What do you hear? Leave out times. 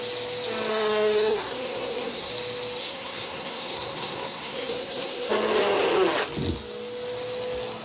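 Vacuum cleaner running with a steady motor whine, its lower tones dipping and wavering.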